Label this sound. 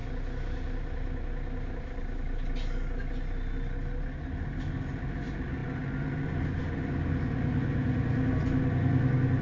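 bus engine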